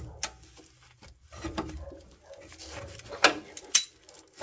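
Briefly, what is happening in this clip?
Irregular metallic clicks and scrapes of a hand tool prying at the spring tension clip on a car's rear brake backing plate. The clip is stubborn and does not come free.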